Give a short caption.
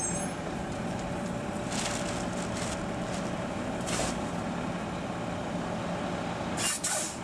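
Mack LEU garbage truck with a McNeilus Contender body and Curotto Can arm running at the curb.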